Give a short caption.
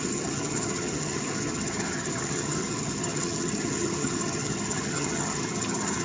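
Crickets chirring in one continuous high-pitched drone, over a steady low rumble.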